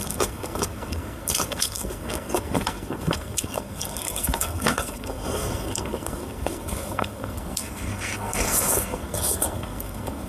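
Close-miked eating sounds: wet chewing and lip-smacking with many sharp mouth clicks, thickest in the first half, then a softer rustle as fingers scrape and mix through rice on the plate.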